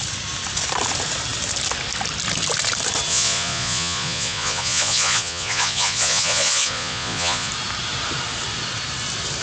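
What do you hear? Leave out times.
Wet sand-and-cement chunks crumbling and breaking in hands in a basin of water: uneven gritty crackling with water sloshing and dribbling as the crumbs fall back in.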